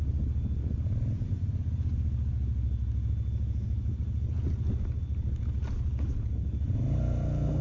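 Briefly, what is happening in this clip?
Cruiser motorcycle's engine running at low speed as it is ridden, a steady low rumble.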